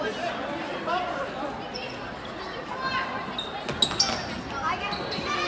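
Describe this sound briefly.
Basketball bouncing on a gym floor amid crowd voices in a large echoing hall.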